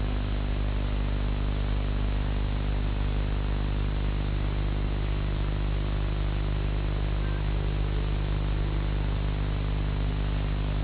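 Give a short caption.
Steady low electrical hum with a faint hiss and two thin, high, steady whines, unchanging throughout; no other sound on the track.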